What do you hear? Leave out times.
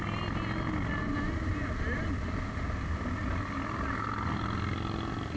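Ride noise from a motorcycle at road speed: the engine running under a steady low rush of wind and road noise.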